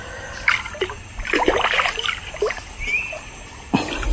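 Hooked machaca thrashing at the water's surface beside the boat: a few short, sudden splashes, the sharpest about one and a half seconds in and another near the end.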